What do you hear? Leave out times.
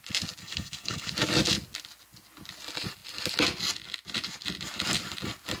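Plastic popsicle wrapper crinkling and tearing as it is handled and cut at with a knife, with scattered knocks and scrapes.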